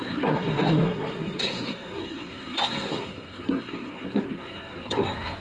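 Slotted metal spatula scraping and knocking against an aluminium wok as chicken pieces and vegetable slices are stirred, with a faint sizzle of frying underneath. About five sharp scrapes come at uneven intervals, the loudest about two and a half seconds in.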